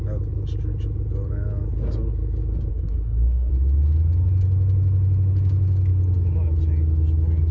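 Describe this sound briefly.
Supercharged Chevy C10 pickup's engine heard from inside the cab while driving.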